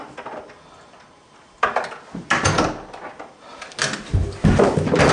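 A house door being pushed shut: clicks and knocks from the door and its handle mixed with loud scuffling, the busiest in the last second or so, then the sound cuts off suddenly.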